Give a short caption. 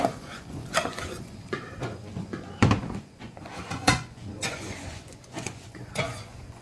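Metal spatula scraping and clacking on a hot flat griddle as roti canai are worked in oil, with frying sizzle underneath.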